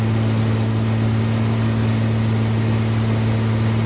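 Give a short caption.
Single-engine aerobatic aircraft's piston engine and propeller droning steadily, heard from inside the cockpit over a steady hiss of air.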